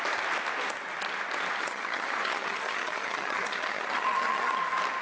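A crowd of guests applauding, many hands clapping at once in a dense patter. A long high note sounds over the clapping near the end.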